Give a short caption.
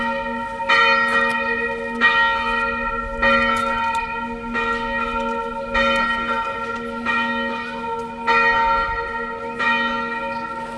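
A single church bell, the 276 kg B-flat bell cast by Achille Mazzola in 1928, ringing alone as it swings full in the Tyrolean style.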